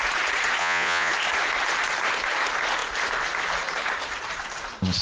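Audience applauding steadily, tailing off slightly toward the end, with a short louder sound near the end.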